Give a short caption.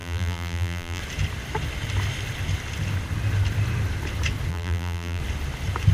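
Water rushing along the hull of a C&C Mirage 24 sailboat under sail, with wind buffeting the microphone in a low, uneven rumble and a few scattered light ticks.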